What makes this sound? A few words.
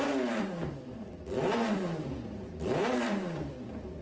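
motorcycle exhaust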